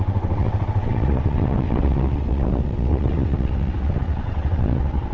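A vehicle on the move: a steady, dense low rumble of engine and road noise.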